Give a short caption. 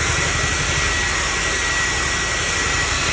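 An electric blower motor switches on.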